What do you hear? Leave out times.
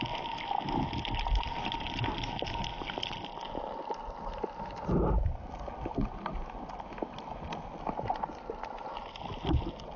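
Water sloshing and gurgling, heard muffled through an underwater camera, with irregular low thumps and an upper hiss that fades out and returns.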